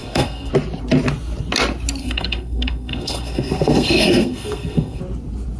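Makeup being handled on a table: several sharp clicks and taps from a compact palette and a makeup brush, with a brief soft brushing rustle about four seconds in.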